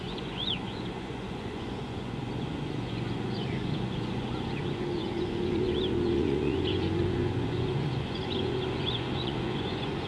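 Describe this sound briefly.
A distant engine hums steadily.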